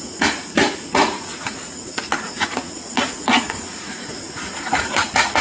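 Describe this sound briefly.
Plastic toys handled and set down on a mat: scattered sharp clicks and knocks, some in quick clusters.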